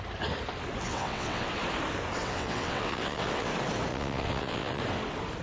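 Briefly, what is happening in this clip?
Sea waves washing and splashing against breakwater rocks, with wind buffeting the microphone.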